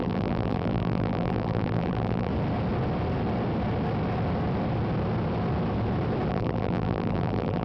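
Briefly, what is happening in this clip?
Steady jet-engine and airflow noise inside an airliner cabin as the plane climbs after takeoff, an even rush with a few faint steady hum tones under it.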